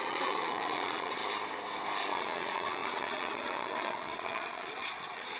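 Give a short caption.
Piston-engined propeller aircraft flying past.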